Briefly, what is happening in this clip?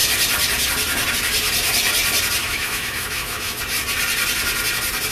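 A hand rubbing charcoal into drawing paper, blending the shading of a portrait.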